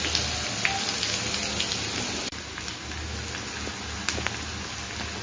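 Batter-coated okra pieces deep-frying in hot oil in a kadai: a steady sizzle with scattered small pops. It steps down a little in loudness about two seconds in.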